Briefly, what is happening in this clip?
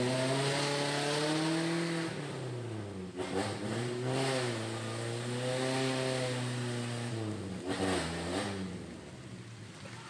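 Small off-road 4x4's engine working through deep mud, revving up and down several times.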